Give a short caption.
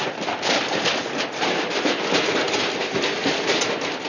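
A large sheet of Rosco Cinefoil, black aluminium foil, crinkling and crackling as it is handled and cut with scissors.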